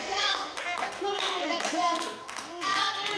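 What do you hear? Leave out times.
Church worship shouting: raised voices calling out in praise over repeated hand clapping.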